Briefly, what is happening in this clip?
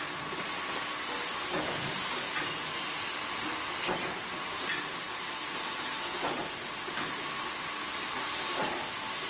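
MF4311 automatic band saw blade tooth-setting machine running.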